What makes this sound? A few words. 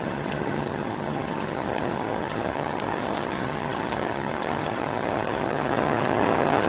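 wind noise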